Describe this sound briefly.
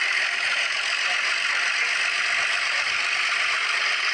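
New Holland 480 tractor's diesel engine running steadily with a clattering rattle.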